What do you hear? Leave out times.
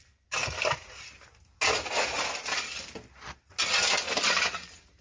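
A shovel digging and scraping into stony, gravelly soil, the stones crunching and clinking.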